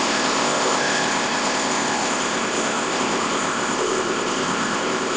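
Steady jet-turbine noise: an even rush with a thin high whistle held on one pitch.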